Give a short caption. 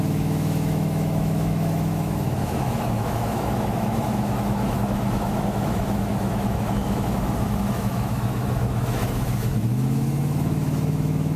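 Dodge Durango driving on a wet road, heard from inside the cabin.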